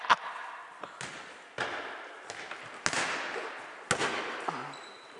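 A football kicked and bouncing on a sports hall's wooden floor: three loud, sharp thuds about a second apart, each with a long echo in the large hall, among fainter taps.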